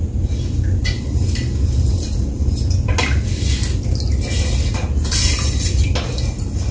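Water-based dye bath being stirred in a stainless steel pot: soft swishing and occasional small splashes, over a steady low hum.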